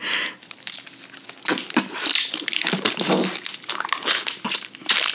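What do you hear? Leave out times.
Close-miked eating of jelly: jelly sucked and squeezed out of plastic jelly straws and cups, with chewing and plastic wrappers crinkling, a steady scatter of short clicks and crackles.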